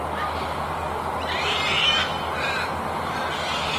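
A bird calling: a cluster of calls about halfway through, the loudest sound here, then a fainter call and another brief call near the end, over a steady low background hum.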